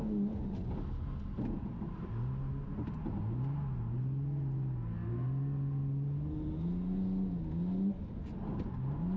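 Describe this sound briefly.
Toyota JZX100 Mark II's straight-six engine revving up and falling back again and again as the car is drifted, heard from inside the cabin.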